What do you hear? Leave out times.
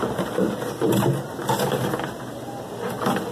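A cord being tied around the neck of a plastic PET jug by gloved hands: scattered rustles with a few sharp clicks and crackles from the plastic and the cord.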